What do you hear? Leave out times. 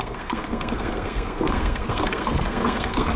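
Mountain bike rolling down a rocky trail: many irregular clicks and knocks from the tyres striking rock and the bike rattling, over a steady rush of tyre and trail noise.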